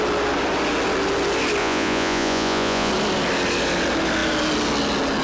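Stock car engines running around the short-track oval: a steady, dense engine noise, with the engine tones drifting slowly down in pitch.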